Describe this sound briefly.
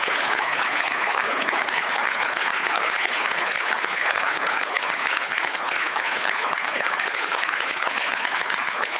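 Theatre audience applauding.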